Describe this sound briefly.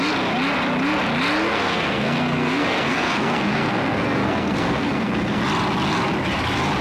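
Rock bouncer buggy's engine revving hard under load up a steep dirt hill.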